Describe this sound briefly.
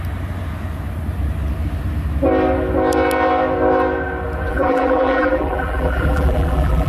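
Diesel locomotive of a CSX freight train approaching and passing, its engine rumble growing louder.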